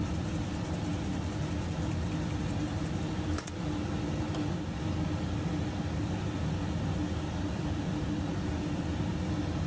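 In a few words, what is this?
mechanical hum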